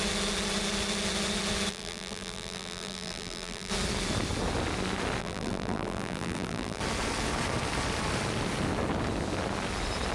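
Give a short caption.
Quadcopter drone's propellers whirring in flight, heard through its own onboard camera along with heavy rushing wind on the microphone.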